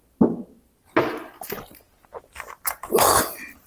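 A man gulping water from a plastic gallon jug: a few separate swallows about a second apart, then a louder rustling burst near the end as the jug comes away.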